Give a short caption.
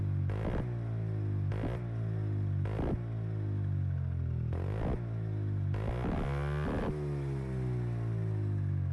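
SYM Joymax 250 scooter's single-cylinder four-stroke engine running through an MRP aftermarket exhaust, its throttle blipped over and over so that the revs drop back after each blip.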